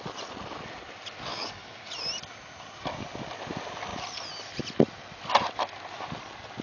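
Axial AX10 shaft-drive RC rock crawler clambering over rock: irregular knocks, clicks and scrapes of its tyres and chassis on stone, the loudest knocks about five seconds in.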